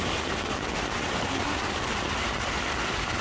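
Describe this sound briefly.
Heavy rain hissing steadily on a flooded road, with cars wading slowly through the standing water.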